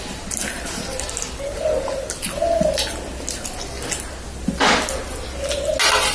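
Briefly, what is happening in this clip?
Eating rice by hand from stainless steel plates.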